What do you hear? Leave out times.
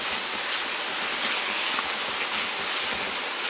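Steady outdoor ambience: a continuous hiss with light, scattered rustling crackles and a faint steady high tone.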